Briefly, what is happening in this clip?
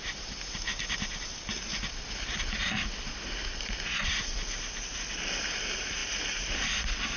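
Snowboard sliding over chopped-up packed snow, with wind rumbling on the camera's microphone and several sharp knocks and scrapes scattered through.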